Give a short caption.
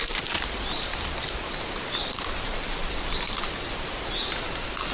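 Camp cooking handling sounds: scattered clicks and clinks of utensils and cookware.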